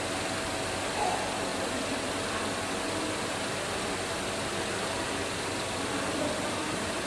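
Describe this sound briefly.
Steady machine drone with a faint constant hum, and faint distant voices now and then.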